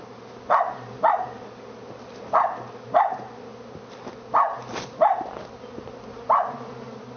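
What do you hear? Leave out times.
Steady buzzing of a honey bee swarm.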